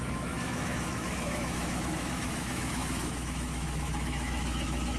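Hot rod sedan's engine idling steadily as the car creeps past at walking pace, with a low exhaust note.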